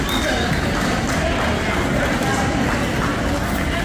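Indistinct chatter of voices echoing in a large hall, with faint footsteps and paw-steps on the floor.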